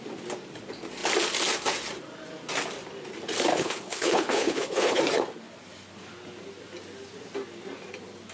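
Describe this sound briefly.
Thin wooden planks clattering and knocking against each other as they are pulled out of an old marine plywood sheet and piled up, in irregular spells of sharp strokes.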